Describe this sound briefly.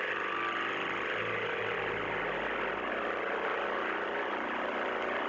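A recorded 'tripod' sound played back through a phone voice-changer app's zombie effect.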